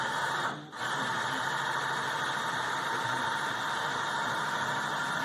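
A-26 Invader flap drive motor running steadily as it drives the newly installed flaps through their travel during a post-installation test. The sound drops out briefly about half a second in, then resumes.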